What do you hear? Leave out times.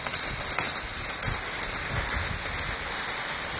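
Skis sliding up a platter-lift track on hard, icy snow: a steady hissing scrape.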